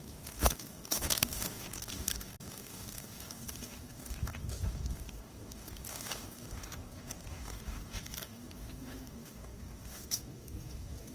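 Hands squelching and rustling in wet mud while pulling out and gripping a catfish, with several sharp clicks and snaps about a half to two and a half seconds in.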